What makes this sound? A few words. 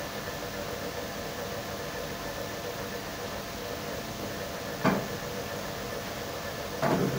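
room tone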